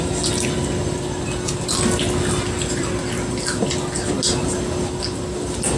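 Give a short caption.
Close-up eating sounds: wet chewing and lip smacks, as chicken and rice are eaten by hand, with scattered clicks over a faint steady hum.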